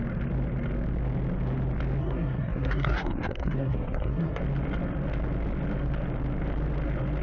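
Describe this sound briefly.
Steady rushing noise of a bicycle in motion: wind on the camera's microphone and tyre hum on asphalt.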